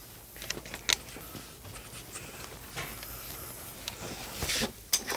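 Shop room tone: a steady low hum with a few scattered small clicks and knocks, and a man's voice calling out right at the end.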